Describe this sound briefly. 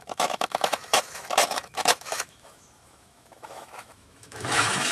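Serrated knife sawing and crunching through dry, crisp rusk toast on a steel plate, a quick run of sharp cracks.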